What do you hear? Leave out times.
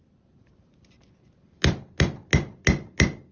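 Hammer blows on 14-gauge tinned copper wire laid on a section of steel railroad rail, flattening the wire.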